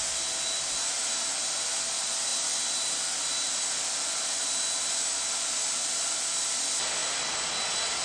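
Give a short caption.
Electric turbine paint sprayer running steadily, a rushing blast of air with a high whine, as paint is sprayed onto a ceiling.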